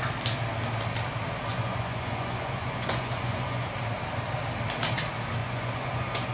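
Steady low hum and hiss at a teppanyaki griddle station, with a few short, light clicks scattered through it.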